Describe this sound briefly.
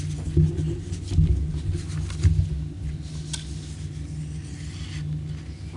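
Sheets of paper rustling and shuffling as they are handled on a lectern.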